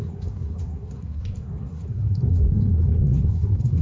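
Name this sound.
thunder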